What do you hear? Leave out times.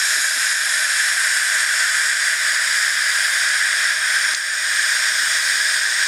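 Steady, loud hiss of steam escaping from a 7¼-inch gauge live steam locomotive, high and unbroken.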